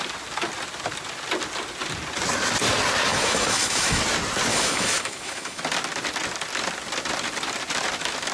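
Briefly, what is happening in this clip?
Rain pattering on the truck camper's roof, with faint scattered drops ticking throughout.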